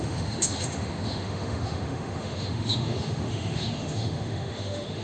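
A small bird chirping short high notes, repeating roughly once a second, over steady low background noise. A single sharp click sounds under a second in.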